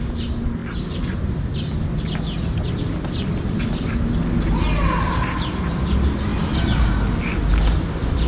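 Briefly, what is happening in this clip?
A cat chewing and lapping wet food from a steel dish close up, making quick wet clicks and smacks. About three short, falling bird calls sound in the background.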